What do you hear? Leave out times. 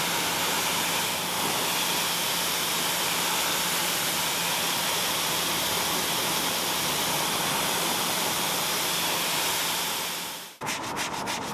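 A pressure washer spray hisses steadily onto a car floor mat.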